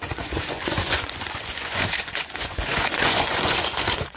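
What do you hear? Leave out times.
Plastic packaging crinkling and rustling as it is handled, with small clicks.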